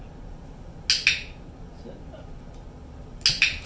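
Short, sharp clicks: a pair about a second in and three more just before the end.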